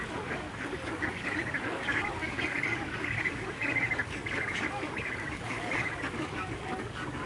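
A large flock of ducks quacking nonstop in a dense, overlapping chorus as they crowd and squabble over food, with goose-like flamingo honks mixed in.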